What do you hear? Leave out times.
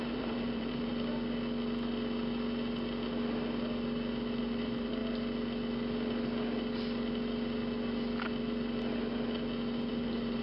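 Steady electrical hum: one strong low constant tone with a fainter tone above it, unchanging throughout, and a few faint clicks.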